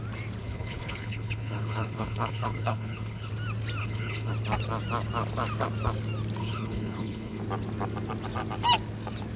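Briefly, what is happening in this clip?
Geese calling: a run of short, repeated calls.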